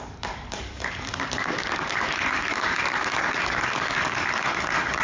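Audience applauding, building up about half a second in and fading near the end.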